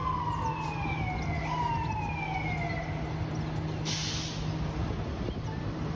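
Emergency vehicle siren gliding down in pitch, jumping back up and falling again about every second and a half, then stopping about two and a half seconds in. Underneath is a steady low drone of vehicle engines and street traffic, with a short hiss about three and a half seconds in.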